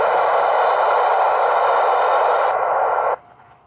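Loud, steady static hiss from an Icom ID-4100 amateur radio's speaker as it receives the satellite downlink. It lasts about three seconds, then cuts off suddenly to a faint hiss.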